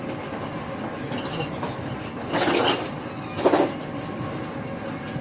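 Steady running noise of an InterCity 125 (HST) passenger coach at speed on the track. Two short clinks come about a second apart, roughly two and a half and three and a half seconds in.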